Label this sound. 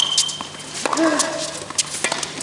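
tennis ball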